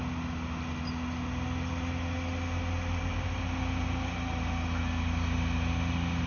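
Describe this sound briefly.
Heavy diesel engines of a Hyundai excavator and wheel loader running steadily, a low drone with a few faint knocks.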